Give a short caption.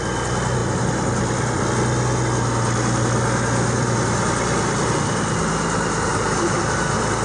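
Caterpillar 3406 14.6 L inline-six diesel in a semi truck running steadily at idle.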